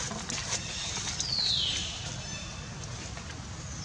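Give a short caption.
High-pitched animal calls.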